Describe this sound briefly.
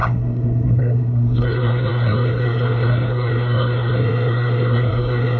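Radio receiver static.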